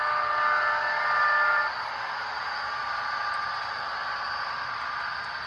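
Sound from an HO-scale Santa Fe Budd RDC model's ESU LokSound decoder as the railcar passes close by: a held multi-tone horn that cuts off about one and a half seconds in, then a steadier running sound.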